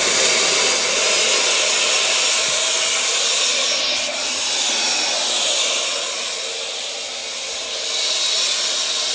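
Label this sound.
ducted fan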